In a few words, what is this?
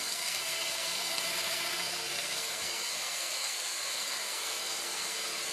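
domino joiner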